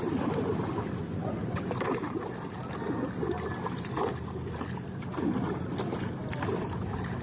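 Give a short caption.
Wooden paddle strokes splashing in lake water as a bamboo raft is paddled along, with water lapping against the raft.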